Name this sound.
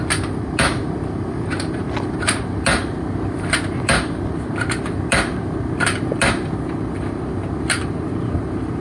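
toy blaster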